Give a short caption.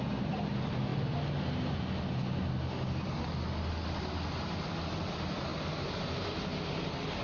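A steady low engine-like rumble with a hiss over it, unchanging throughout.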